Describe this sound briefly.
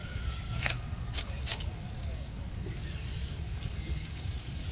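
Red onion being sliced against a bonti, the fixed upright curved blade of a Bengali floor cutter.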